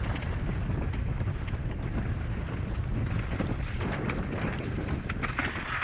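Wind rushing over a helmet camera's microphone as a mountain bike descends fast over rock slabs, with the tyres rumbling on the rock. Sharp clatters and knocks of the bike over rocks come thicker in the second half.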